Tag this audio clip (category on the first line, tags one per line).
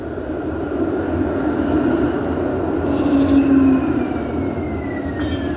Sound effects > Vehicles
tram
transportation
vehicle